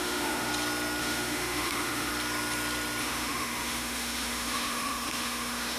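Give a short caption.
Steady mechanical hum of a large room's ventilation, a few constant tones over a low hiss.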